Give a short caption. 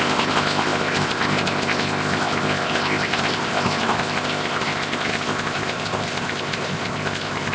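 Steady, soft rushing of flowing water, like a stream or small waterfall, with no breaks or changes.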